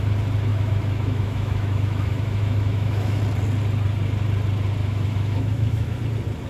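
Forklift engine running with a steady low hum as the forklift drives and turns, easing off slightly near the end.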